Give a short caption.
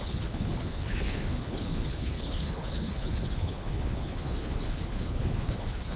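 Small birds chirping and twittering in many quick, high bursts over a faint, steady outdoor background noise.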